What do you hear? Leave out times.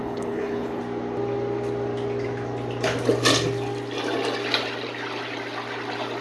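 Miniature model toilet flushing from a plastic-bottle tank: water rushes into the bowl and swirls down, drawing a wad of paper towel into the drain. It is a weak flush that its maker expects may clog for lack of power.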